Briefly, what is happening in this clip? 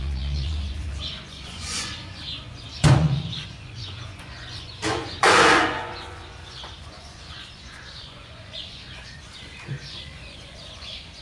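Small birds chirping steadily in the background.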